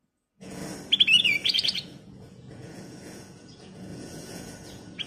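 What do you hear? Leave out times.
Caged black-capped bulbul (kutilang emas) singing.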